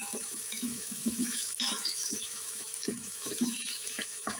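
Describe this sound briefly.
Chopped onions and whole spices sizzling in hot oil in a stainless steel Instant Pot inner pot on sauté, stirred with a wooden spoon that scrapes and taps irregularly against the pot.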